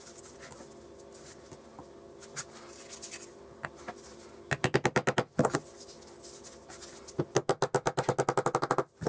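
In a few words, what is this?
drill press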